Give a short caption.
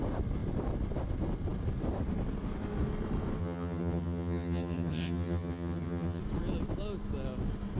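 Yamaha R1 sport bike's inline-four engine running at highway speed under heavy wind noise on the camera microphone.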